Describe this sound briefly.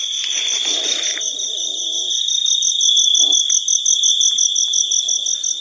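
Night insect chorus: a steady, high-pitched trilling.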